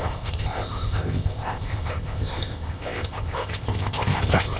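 Dogs at rough play, panting, with faint scattered scuffing sounds.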